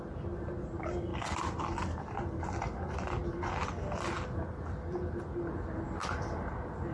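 An Irish Setter crunching and chewing the bones of a whole chicken: a cluster of loud crunches about a second in, then single crunches every second or two.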